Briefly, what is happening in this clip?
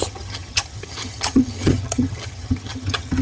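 Close-miked chewing of black goat soup with bean sprouts and greens: scattered soft mouth clicks and crunches.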